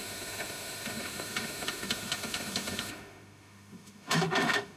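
Mini lathe running with a faint steady motor whine and a run of quick ticks, then falling silent about three seconds in. About a second later comes a short cluster of metal clicks as the 3-jaw chuck is handled.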